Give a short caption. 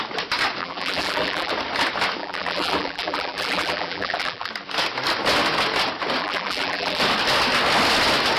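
Empty plastic drink bottles crackling and crunching continuously as two young dogs wrestle and scramble on a heap of them.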